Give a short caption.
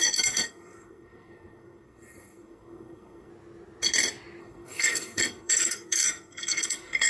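Pieces of rough Lightning Ridge opal clinking against one another in a wet dish as a hand stirs through the pile.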